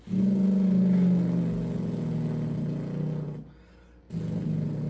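A man imitating a Briggs & Stratton lawnmower engine with his mouth: a buzzing, droning engine note in two long runs, broken by a short pause about three and a half seconds in.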